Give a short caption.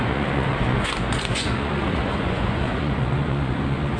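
A steady rushing noise throughout.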